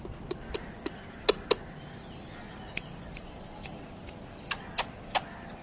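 A dozen or so faint, sharp clicks and taps at irregular spacing, loudest one and a half seconds in and around five seconds in: a rose-ringed parakeet's beak and feet on a metal railing post.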